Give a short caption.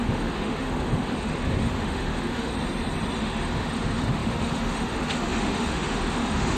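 Steam locomotive and its coaches running slowly on the line, a steady rumble that grows louder as the train draws nearer, with a few short sharp clicks.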